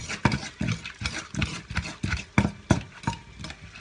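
Wooden pestle pounding in a clay mortar, a steady run of dull thuds about three a second, as papaya salad is pounded and mixed. The strokes grow softer near the end.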